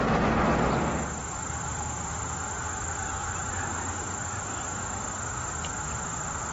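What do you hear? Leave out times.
Insects trilling faintly in one steady high-pitched note.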